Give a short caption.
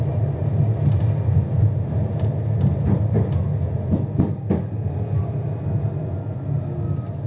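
Moving tram heard from inside.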